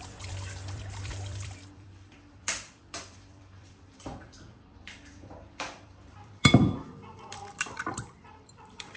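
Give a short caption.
Kitchen-work sounds.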